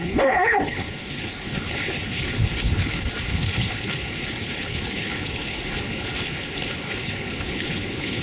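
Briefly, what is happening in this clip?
Beagles yipping and barking in a few short calls.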